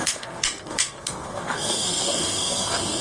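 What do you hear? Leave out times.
Hand-held propane torch being lit: four sharp clicks.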